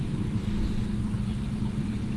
eschweiler, church, bell and fountain
Standing in front of the Saint-Maurice church. The Bell ringing a quarter to two. The overall ambience covered by a nearby private garden fountain.
Eschweiler, Kirche, Glocke und Brunnen
Vor der Kirche St. Mauritius stehend. Die Glocke läutet Viertel vor Zwei. Die allgemeine Umgebung mit einem privaten Gartenspringbrunnen.
Eschweiler, église, cloche et fontaine
Debout devant l’église Saint-Maurice. Les cloches sonnent deux heures moins le quart. L’atmosphère générale dans les environs avec le jet d’eau d’une fontaine dans un jardin privé
Project - Klangraum Our - topographic field recordings, sound objects and social ambiences
Eschweiler, Luxembourg